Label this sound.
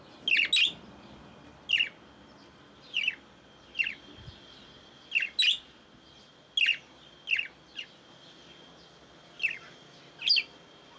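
budgerigar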